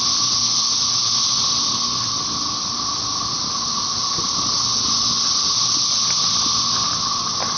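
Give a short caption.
Chorus of Magicicada tredecassini, 13-year periodical cicadas.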